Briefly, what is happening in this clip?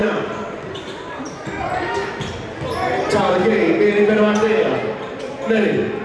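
Basketball dribbled on a hardwood gym floor, its repeated bounces echoing in a large gym under the voices and shouts of the crowd.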